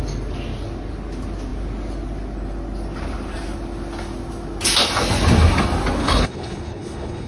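Athens Metro train carriage running with a steady low rumble inside the car. About five seconds in there is a sharp clunk and a loud rush of air as the sliding passenger doors open, cut off abruptly about a second and a half later.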